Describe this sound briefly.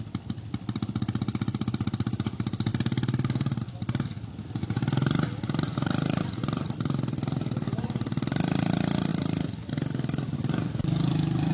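Small motorcycle engines running at low speed and revving up and easing off with the throttle as they are ridden over muddy ground. A few sharp knocks.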